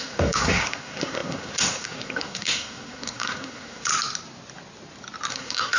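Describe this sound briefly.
A child chewing sour candy close to the microphone.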